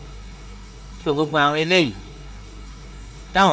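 Steady low electrical mains hum in the microphone's sound system, heard plainly in the pauses, with a short spoken phrase breaking through about a second in.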